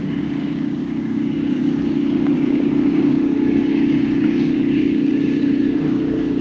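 A steady, distant engine drone that grows louder about two seconds in and then holds.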